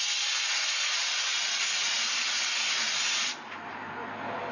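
Airbrush spraying paint: a loud, steady hiss of air and paint that cuts off about three and a half seconds in, leaving only a much fainter background.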